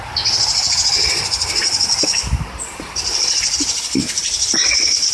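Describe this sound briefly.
Outdoor ambience dominated by insects buzzing in a steady, fast-pulsing high trill that drops out briefly a few times, over a low wind rumble on the microphone, with a few short chirps.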